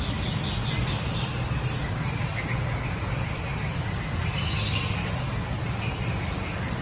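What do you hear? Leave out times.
Outdoor forest ambience: a steady low rumble under a thin, unbroken high insect drone, with a few faint short high calls now and then.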